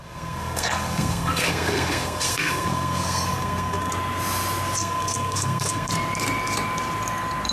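Small sharp clicks and ticks of a precision screwdriver at the bottom screws of an iPhone 6, with one louder click about two seconds in, over a steady electrical hum and thin whine. The sound starts from dead silence a moment in.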